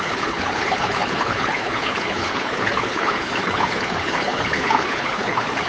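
Flowing river water rushing steadily, an even hiss with no break.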